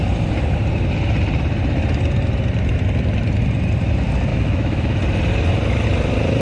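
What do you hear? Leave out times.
Motorcycle engines running steadily in slow street traffic.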